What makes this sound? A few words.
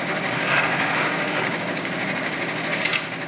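fireworks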